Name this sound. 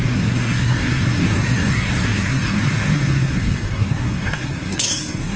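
hiss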